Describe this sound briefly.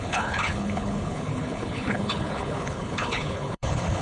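Footsteps on loose river stones, with stones clinking sharply against each other a few times over a steady hiss.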